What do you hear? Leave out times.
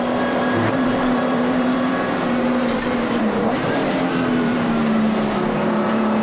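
Volkswagen Vento VR6 race car's VR6 engine at racing speed, heard from inside the cabin. Its note climbs steadily through each gear and drops abruptly at the gear changes.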